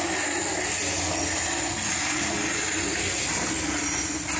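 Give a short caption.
A motor runs with a steady hum.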